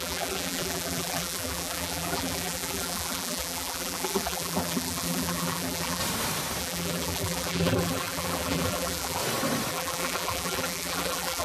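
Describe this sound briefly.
Prawns in sauce sizzling and simmering steadily in a covered pan under a glass lid on low heat.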